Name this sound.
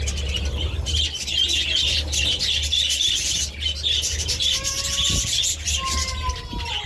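budgerigar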